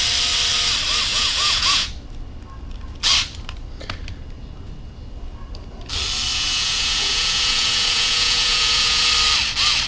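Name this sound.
electric screwdriver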